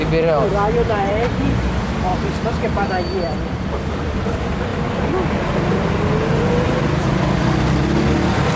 Μιχαήλ Καραολή, Ξάνθη, Ελλάδα - Mpaltatzi Square/ Πλατεία Μπαλτατζή 19:45
Mild traffic, people passing by, talking.